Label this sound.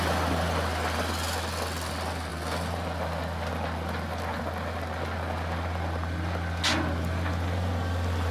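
skid steer engine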